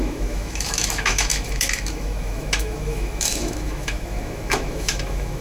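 Fingers picking corn kernels off a processor and handling the CPU socket inside a desktop computer case: a quick run of small clicks and taps about half a second in, then a few single clicks, over a steady low hum.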